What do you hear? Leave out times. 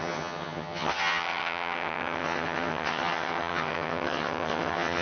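Ice hockey in play: skates scraping the ice and sticks and puck clacking, with players calling out a couple of times.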